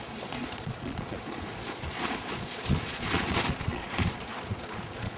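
A woven plastic sack rustling and crinkling as it is held open and handled, with scattered clicks and knocks.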